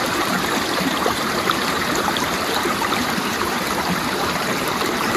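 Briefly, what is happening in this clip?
Shallow stream trickling steadily over rocks, an even rush of running water.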